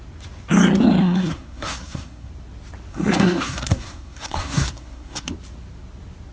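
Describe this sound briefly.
Miniature dachshund growling in a series of short, low bursts, with faint clicks and scrapes of it scrabbling about before the growls start.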